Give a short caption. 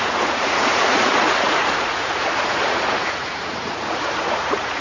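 Ocean surf washing onto a beach.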